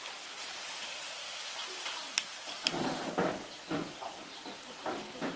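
A kitten crunching dry cat food kibble from a plate: two sharp clicks about halfway through, then a run of short, irregular crunches. A steady hiss lies under it throughout.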